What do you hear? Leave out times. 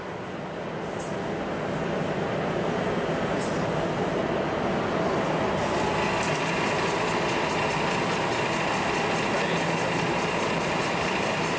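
Ormac VTS automatic shoemaking machine running through its cycle on a clamped shoe sole.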